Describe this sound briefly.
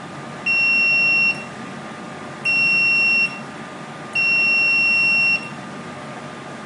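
One sharp click.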